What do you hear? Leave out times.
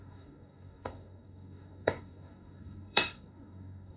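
Sharp clinks and knocks of a metal spoon and glass bowls against a glass mixing bowl as flour is stirred into a wet dough.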